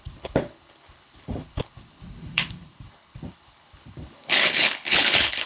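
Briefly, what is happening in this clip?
Paper and card being handled on a craft desk: a few scattered taps and clicks.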